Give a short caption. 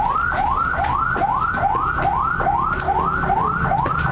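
Emergency vehicle siren in a fast repeating yelp.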